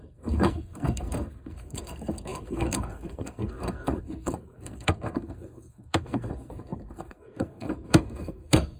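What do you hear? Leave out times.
Irregular clicks, knocks and rattles of a fuel pump module being worked by hand into its tank opening while the lock ring is fitted over it.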